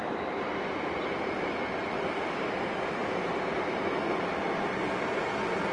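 DB class 120 electric locomotive hauling Intercity coaches slowly into the platform: a steady rolling rumble with a faint high whine, growing a little louder as it approaches.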